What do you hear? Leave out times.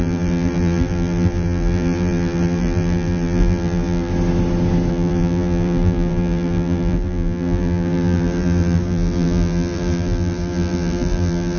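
Motorboat engine running steadily under way, a constant droning hum, with wind noise over the microphone.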